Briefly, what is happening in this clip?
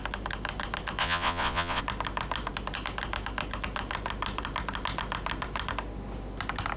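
Typing on a Monsgeek MG75 mechanical keyboard with SP-Star Luminous Cyber switches relubed with 205g0 grease, on its stock plate and stock stabilizers: keys clacking in fast runs.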